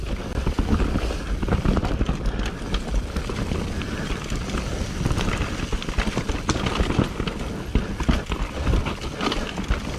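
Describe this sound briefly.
Mountain bike riding down a dirt singletrack: tyres running over dirt and roots while the bike rattles and clatters in constant irregular knocks.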